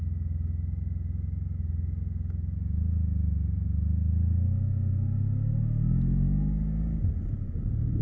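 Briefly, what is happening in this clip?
Car engine running while driving, heard from inside the cabin.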